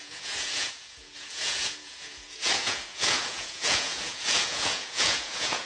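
Rhythmic back-and-forth scraping strokes, about one and a half a second, getting louder and closer together about two and a half seconds in.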